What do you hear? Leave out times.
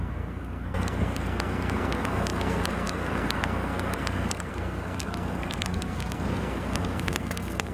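Ice-storm precipitation, freezing rain and sleet, falling on ice-coated surfaces as a steady hiss with many sharp ticks.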